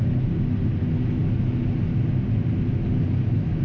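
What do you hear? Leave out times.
John Deere S780 combine running steadily under load while harvesting corn, heard inside the cab: an even, loud low drone of engine and machinery.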